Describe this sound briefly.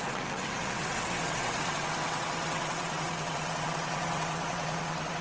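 John Deere 500C backhoe loader's four-cylinder diesel engine running steadily while the backhoe boom and bucket are worked, its tone shifting briefly a couple of times.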